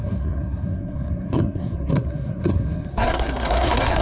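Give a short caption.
A run of dressmaking sounds. It opens with a steam iron hissing.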